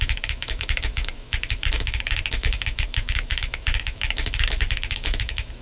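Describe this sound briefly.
Continuous typing on a Cidoo V65, an aluminium gasket-mount 65% mechanical keyboard with Quark Matte linear switches and Cherry-profile PBT dye-sub keycaps: a dense stream of keystrokes broken by a few brief pauses.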